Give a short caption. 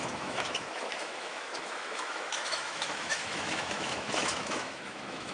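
Kintetsu 5211-series and 9000-series electric train running past, a steady rumble with irregular clicks of the wheels over the rail joints. The sound fades gradually as the train moves on.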